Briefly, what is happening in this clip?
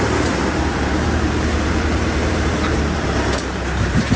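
Massey Ferguson 65 tractor's four-cylinder diesel engine running steadily as the tractor drives past close by.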